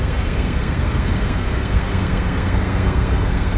Road construction, Sony PCM D50 + Soundman OKM II
Taipei City, Taiwan